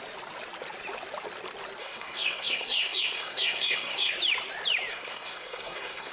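A bird calling faintly in the background: a run of about ten quick falling chirps, about four a second, over a low room hiss.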